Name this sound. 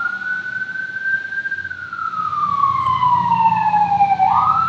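siren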